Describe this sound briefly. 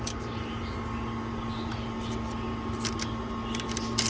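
Steady machine hum holding a low and a higher steady tone, with scattered light clicks and taps.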